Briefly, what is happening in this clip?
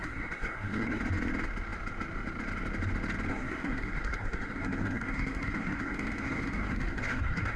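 Yamaha YZ250 two-stroke dirt bike engine running under way.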